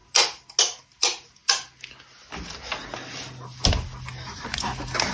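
Footsteps on a hard floor: five sharp, evenly spaced steps about two a second, then a single knock about three and a half seconds in as the glass door is opened, followed by faint shuffling.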